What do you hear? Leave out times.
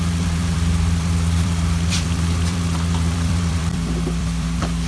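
A steady low mechanical hum.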